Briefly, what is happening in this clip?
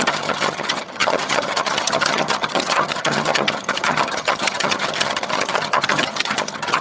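Hail and heavy rain pelting a car's windshield and roof, heard from inside the cabin as a dense, unbroken clatter of impacts.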